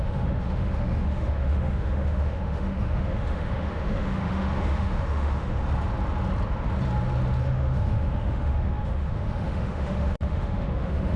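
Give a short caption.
Steady wind rumble buffeting the microphone of a camera riding on a moving bicycle.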